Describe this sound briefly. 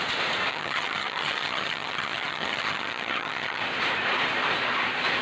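Rapier looms, converted from shuttle looms and weaving plain cloth, running together in a dense, steady, rapid mechanical clatter, with a low steady hum beneath.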